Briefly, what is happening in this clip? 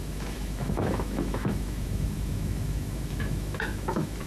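Irregular light clicks and knocks of chopsticks, porcelain bowls and plates being laid on a dining table, a few with a short ring.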